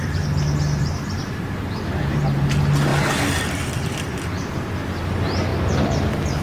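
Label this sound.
motor hum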